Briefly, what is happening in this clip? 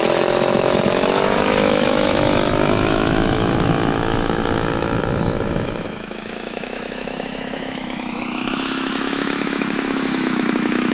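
Large-scale RC model airplane's gas engine flying past, its pitch sliding up and down as the plane passes and the throttle changes.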